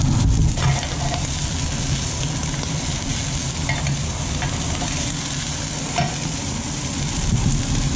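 Wafer-thin slices of limpet meat and garlic sizzling steadily in hot oil in a frying pan, flash frying, with a few faint clicks scattered through.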